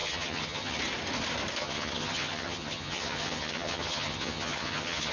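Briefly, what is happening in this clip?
Rain and hail falling steadily, a dense pattering without a break, with a bird cooing now and then.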